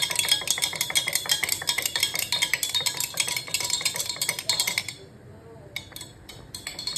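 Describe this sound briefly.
A spoon stirring briskly in a cup, a fast run of small clinks against the sides.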